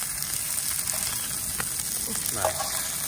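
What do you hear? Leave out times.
Whole fish frying in hot oil in a pan, a steady sizzle. A few sharp clicks of a knife against the pan come as the cooked fish are lifted out.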